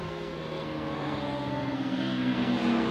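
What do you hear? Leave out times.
Several racing motorcycles passing at speed, their engines overlapping, with the pitch falling and rising through gear changes, braking and acceleration.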